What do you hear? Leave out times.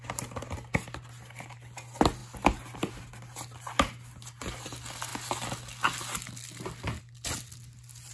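Cardboard mailer box being opened by hand: tearing, rustling and sharp snaps of the cardboard flaps, with a few louder cracks among them, over a steady low hum.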